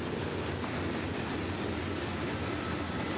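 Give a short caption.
Freight cars of a mixed manifest train, tank cars and boxcars, rolling past at close range: a steady rumble with the wheels clacking continuously over the rails.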